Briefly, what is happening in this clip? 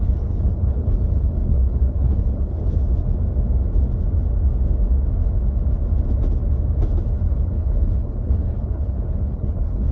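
Steady low rumble of road and engine noise inside a moving car's cabin while driving on a paved road.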